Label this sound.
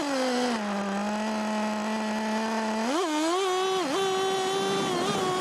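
RC car engine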